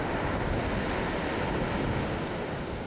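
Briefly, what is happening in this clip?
Ocean surf breaking and washing up a sandy beach, a steady rushing noise with wind on the microphone. It grows louder.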